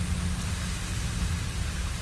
Soundscapes > Nature
20250906 06h36 Gergueil Garden ambience DJI single
Subject : Ambience recording from a garden in Gergueil. Recorded from under a wheel barrow. Date YMD : 2025 September 06 at 06h36 Location : Gergueil 21410 Bourgogne-Franche-Comte Côte-d'Or France Hardware : Dji Mic 3 internal recording. Weather : Processing : Trimmed and normalised in Audacity.
mic3, rural, Omni, Dji-Mic3, garden, Bourgogne, Bourgogne-Franche-Comte, country-side, Cote-dOr, 21410, Gergueil, Dji, countryside, outdoor, France, Night